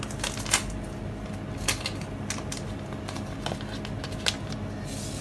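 Scattered light clicks and ticks over a steady low hum, then a short rustling hiss near the end as vanilla powder is shaken from a small sachet into the pot of sugar syrup.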